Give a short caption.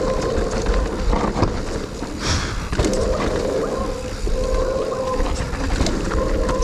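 Mountain bike ridden fast down a dirt woodland trail: steady tyre and wind noise on the bike-mounted camera's microphone, with the bike rattling and knocking over bumps.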